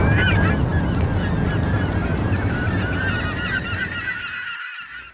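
A flock of gulls calling, many short arched yelps over a low rumble, fading away about four and a half seconds in. Near the end come two sharp knocks, footsteps on a hard floor.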